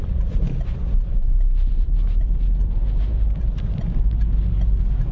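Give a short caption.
Car driving on wet roads, heard from inside the cabin: a steady low rumble of engine and tyres, with a few faint clicks scattered through it.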